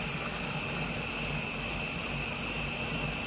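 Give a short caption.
Food processor with a steel blade running steadily under load, kneading a thick vital-wheat-gluten dough until it turns chewy.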